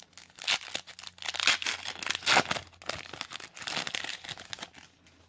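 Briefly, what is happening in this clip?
Foil wrapper of a trading card pack being torn open and crinkled in the hands.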